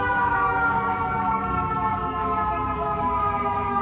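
Fire truck siren sounding, one long tone with many overtones that slowly falls in pitch, over low street-traffic rumble.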